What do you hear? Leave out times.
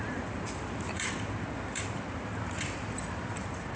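Hushed outdoor crowd ambience.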